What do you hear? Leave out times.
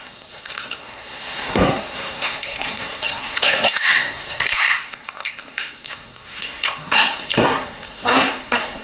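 Close-miked chewing and wet mouth sounds of a person eating stuffed clams, with scattered sharp clicks and clinks.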